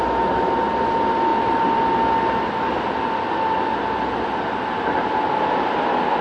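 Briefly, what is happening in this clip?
Kobe Municipal Subway 1000 series train with Hitachi GTO-VVVF drive, running: a steady rush of running noise with a single whine that slowly drops in pitch.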